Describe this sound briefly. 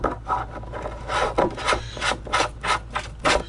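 Plastic nut being screwed by hand onto a 25 mm plastic cable gland through the wall of a plastic battery box.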